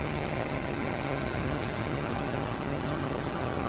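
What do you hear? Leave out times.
WAG-7 electric locomotive standing with its auxiliary machinery running: a steady drone of blowers with a hum and several steady whining tones.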